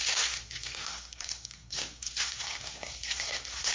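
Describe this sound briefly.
Modern Horizons 2 collector booster pack being opened.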